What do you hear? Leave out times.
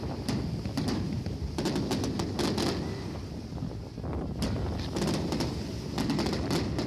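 Fireworks display: a dense, continuous barrage of shell bursts and rapid crackling bangs, layered over one another, with a low rumble underneath.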